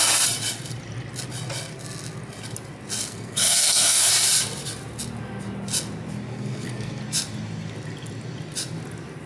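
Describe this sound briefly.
Cold water poured from a plastic measuring cup into a stainless steel saucepan, three cupfuls.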